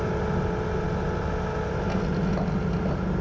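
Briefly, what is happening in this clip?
Komatsu crawler dozer's diesel engine running steadily as the machine crawls slowly up onto a lowboy trailer deck, with occasional clanks from its steel tracks.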